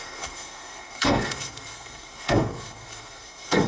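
Iron pry bar jabbed against the base of a corrugated-metal shed in an attempt to lever it over: three sharp blows about a second and a quarter apart, each ringing briefly.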